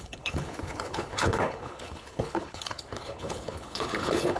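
Scattered clinks and knocks of cutlery and dishes handled at a meal table, loudest about one and a half seconds in and again near the end.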